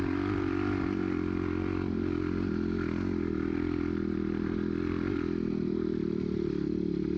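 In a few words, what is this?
dirt bike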